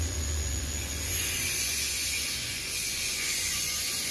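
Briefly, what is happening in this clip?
TIG welding arc on thin stainless steel hissing steadily, the hiss growing louder in stretches.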